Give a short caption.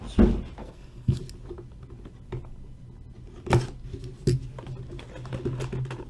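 Plastic wrap crinkling and tearing as it is peeled off a cardboard trading-card hobby box, and the box's cardboard lid being pulled open, with several sharp knocks and taps of the box and hands against the table.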